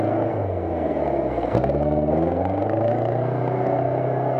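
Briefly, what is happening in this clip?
An off-road vehicle's engine being revved hard over and over.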